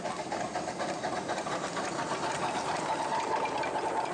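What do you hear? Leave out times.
Miniature steam locomotive working a passenger train: quick, rhythmic exhaust beats over steam hiss, growing steadily louder as it approaches and passes close by.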